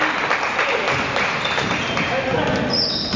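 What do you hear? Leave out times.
Basketball dribbled on a hardwood gym floor during a game, with repeated bounces, sneakers squeaking, and spectators' voices and shouts.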